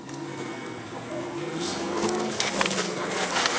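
Range Rover Classic's V8 engine heard from inside the cabin, revving up and pulling hard under load, its pitch rising and wavering as the load changes. From about one and a half seconds in, knocks and rattles come over it as the truck works over rough ground.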